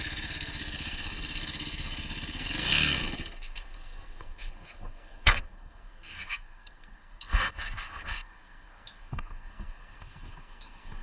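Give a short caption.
Dirt bike engine running steadily.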